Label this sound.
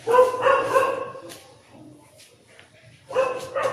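dog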